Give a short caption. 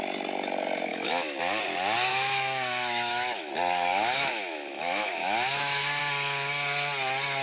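Two-stroke petrol chainsaw cutting through a dead coconut palm trunk.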